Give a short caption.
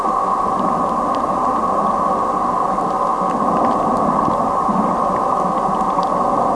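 Steady underwater hum with several held tones, dull with no high end, and faint scattered clicks throughout.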